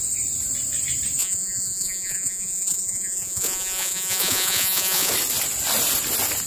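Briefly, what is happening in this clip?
Steady high-pitched chirring of insects in swamp vegetation.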